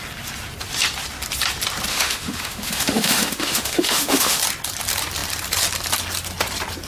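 Papers and envelopes being rifled through by hand: irregular rustling and crinkling of paper.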